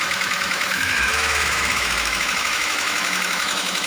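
Daihatsu Gran Max 1.3 engine running with a loud, rapid, rough clatter from the valvetrain, the sign of valve clearances set too loose.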